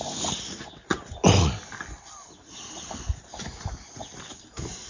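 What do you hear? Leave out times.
Handling noises as wooden logs are carried and stacked on a pile: a few sharp knocks of wood.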